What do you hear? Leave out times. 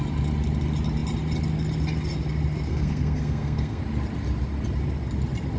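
City street traffic.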